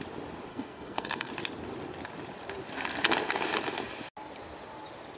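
Outdoor cooking over an open fire: a steady hiss with two bursts of crackling clicks, the second louder, and a brief dropout about four seconds in.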